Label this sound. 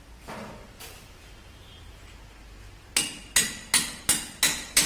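hammer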